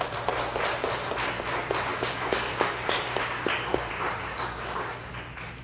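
Congregation applauding: many people clapping at once, thinning out and stopping near the end.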